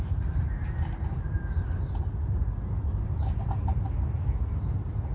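A steady low rumble, with a few faint bird calls and short clucking notes over it.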